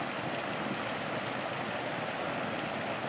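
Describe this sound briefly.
Steady rush of a stream and small waterfall.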